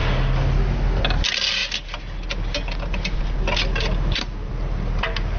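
Transmission clutch plates clinking against each other and the case as friction discs and steel plates are stacked into a Ford E4OD's intermediate clutch pack. It is a series of separate sharp metallic clicks, over a steady low hum.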